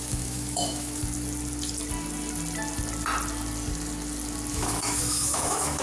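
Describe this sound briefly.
Potato Manchurian sizzling in a metal kadai as cornflour slurry is poured in to make the sauce thicken into a gravy.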